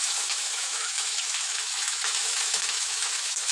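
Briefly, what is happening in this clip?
Chopped onions sizzling steadily in hot oil in a steel kadhai, stirred with a metal spatula that clinks and scrapes against the pan now and then.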